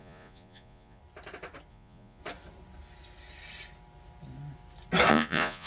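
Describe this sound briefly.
Light clicks and scrapes of carburetor parts being handled on a workbench.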